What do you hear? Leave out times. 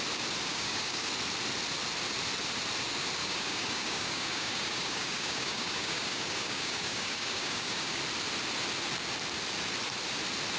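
Victoria Falls: a steady, dense rush of water plunging into the gorge.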